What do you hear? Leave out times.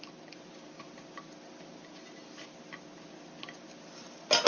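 Soft ticks of fingers handling flour-dusted green chili pepper halves on a ceramic plate.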